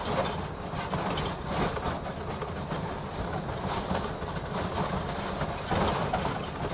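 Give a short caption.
Ride-on miniature railroad locomotive running along the track: a steady low engine drone with irregular clicks and knocks.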